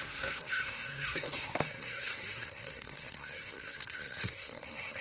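Wind and water noise on a small fishing boat drifting at sea, with a few short knocks and some faint squeaks in the first second or so.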